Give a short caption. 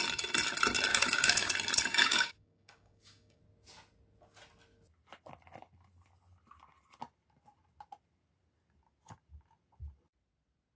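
Ice clinking and clattering in a tall drinking glass.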